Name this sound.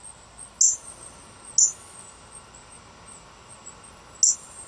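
northern cardinal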